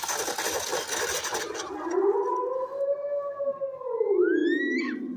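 A harsh burst of noise for about two seconds, then a long wolf howl that rises and falls in pitch, the werewolf's howl. A second, higher howl rises over it near the end.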